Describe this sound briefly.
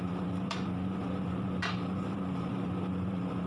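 Long-handled metal spatula stirring thick curry in a large steel kadhai, clanking and ringing against the pan now and then.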